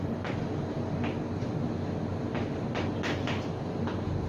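Chalk striking and scraping on a blackboard as digits and multiplication signs are written: a string of short, sharp taps at an uneven pace.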